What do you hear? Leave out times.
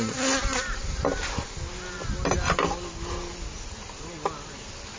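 Honeybees buzzing around the open hive, their pitch rising and falling as they fly past. A few short scrapes and knocks of a scraper on the hive box's wooden floor come through, from the floor being cleaned.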